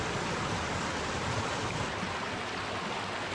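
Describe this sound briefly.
Mountain valley stream rushing, a loud steady wash of water.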